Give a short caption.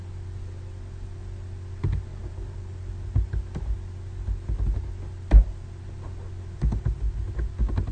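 Typing on a computer keyboard.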